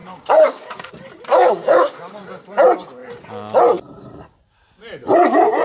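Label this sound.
dog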